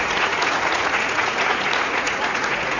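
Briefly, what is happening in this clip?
Audience applauding, many hands clapping steadily together.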